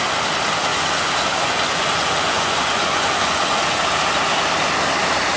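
Large farm machine running steadily while its raised hopper tips out a load of soil: a constant engine and machinery noise with a rushing haze over it and no change in pitch.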